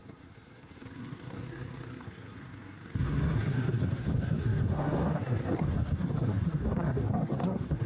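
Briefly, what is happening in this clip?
Hero Xpulse 200 4V's single-cylinder engine running as the motorcycle is ridden along a dirt trail.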